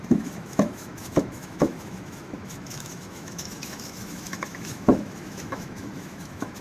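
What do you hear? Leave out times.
Handling noise from unboxing a plastic flexible tripod: irregular clicks and knocks of its hard plastic parts and phone clamp set down and tapped on a wooden table, with some rustling of its plastic wrapping.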